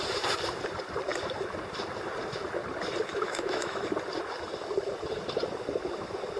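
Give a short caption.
A small stream running steadily.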